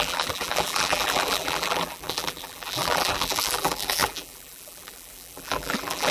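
Thin cardboard of an advent calendar door being pried and torn open by hand: crinkling and tearing with a few sharp clicks, the loudest about a half and three seconds in, then a quieter lull near the end.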